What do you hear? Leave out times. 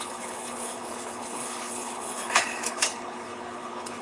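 A spatula stirring rice in a stainless steel pot.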